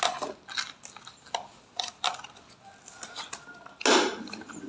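A plastic packet crinkling and clicking in the hands, with scattered sharp crackles, then a sudden loud rip about four seconds in as it is torn open.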